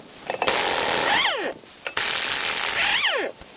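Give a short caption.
Large air-powered impact wrench hammering off the lug nuts of a truck trailer wheel in more than a dozen short bursts.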